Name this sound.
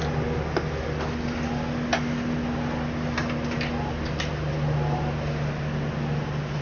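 washing machine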